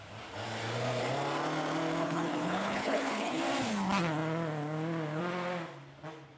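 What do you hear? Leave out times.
A rally car's engine approaches hard on a gravel stage, its pitch climbing.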